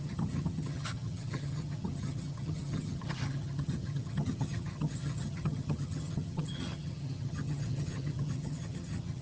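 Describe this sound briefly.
Pilot S20 0.5 mm mechanical pencil writing on lined paper: faint scratching of the lead in many short strokes, over a low steady hum.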